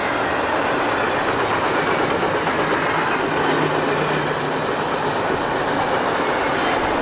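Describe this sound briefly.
Freight train of double-stack intermodal container cars rolling past close by, a steady loud rumble and rattle with the wheels clicking rhythmically over the rail joints.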